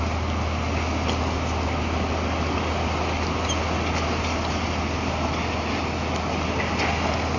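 Steady low engine drone of a cargo ship moving slowly in toward the wharf, over an even wash of wind and water noise.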